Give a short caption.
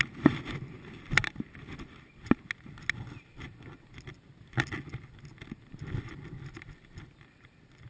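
Bicycle rolling over a rough dirt forest trail: tyre rumble with frequent rattles and knocks as the bike jolts over bumps.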